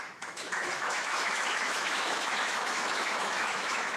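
Audience applauding: a few scattered claps at the start fill out within about a second into steady, dense applause.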